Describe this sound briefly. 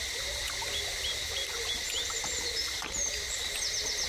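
Forest ambience.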